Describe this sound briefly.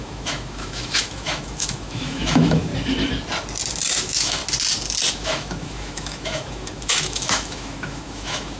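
Knife slicing through a ripe plantain held in the hand, with rounds dropping onto a plate.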